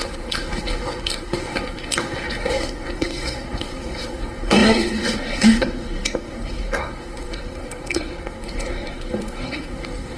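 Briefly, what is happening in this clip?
Dishes and utensils clinking and scraping against each other, many light taps in an irregular run.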